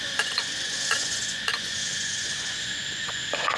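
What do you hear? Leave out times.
A few short clicks and taps of a cleaver blade against a small clay cup as chili flakes are scraped out.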